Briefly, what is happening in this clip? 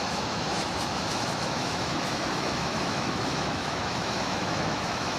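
Blue smoke torch (Blackboxx Fireworks Rauchfackel) hissing steadily as it burns and pours out smoke.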